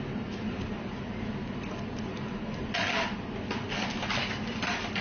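Metal pendant jewellery being handled and set down: a few short clinks and rustles starting about two and a half seconds in, over a low steady hum.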